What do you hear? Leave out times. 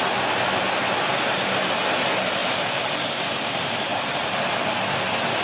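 Lockheed C-130 Hercules with all four Allison T56 turboprop engines running at taxi power: a loud, steady high-pitched turbine whine over the rushing noise of the propellers.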